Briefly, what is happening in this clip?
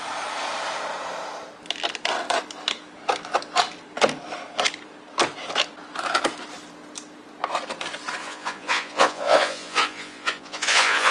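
Battery-powered Spider-Man escalator track toy running.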